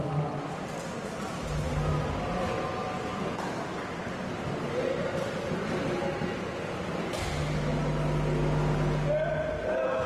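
Voices of players and spectators echoing in a large indoor sports hall. Twice a steady low drone comes in, briefly about one and a half seconds in and for about two seconds near the end.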